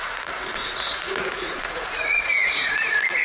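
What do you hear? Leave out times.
Footsteps on pavement with a few birds chirping now and then, recorded on a camera's built-in microphone.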